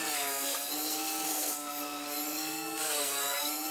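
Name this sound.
forestry mulcher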